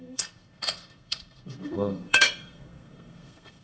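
A handful of sharp clacks and clinks of poker chips and small glasses on a card table. The loudest is a ringing glassy clink about two and a half seconds in.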